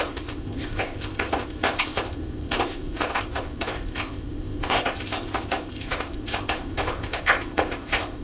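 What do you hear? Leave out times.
Wet hands squelching and rustling sliced onions coated in spiced flour batter in a stainless-steel bowl, with many short clicks and crackles as the mix is squeezed into loose balls. A steady low hum runs underneath.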